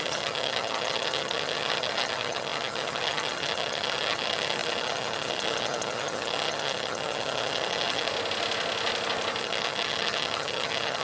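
Boat engine running steadily under way, a constant mechanical chugging with a dense, even beat.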